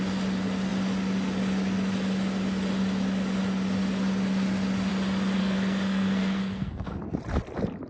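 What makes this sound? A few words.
jet ski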